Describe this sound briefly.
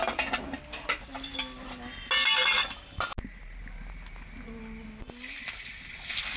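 Food frying in hot oil in a metal wok, sizzling, with a metal spatula stirring and scraping against the pan.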